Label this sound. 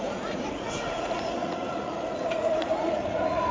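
crowd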